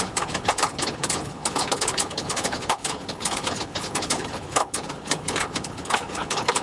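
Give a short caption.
Hailstones striking a car's windshield and body, heard from inside the cabin.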